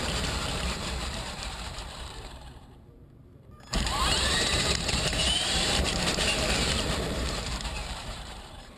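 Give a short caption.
R/C monster truck running flat out, heard from a camera on its own chassis: the motor and drivetrain whine rises and falls with the throttle over a loud rush of tyre and wind noise. The sound fades away.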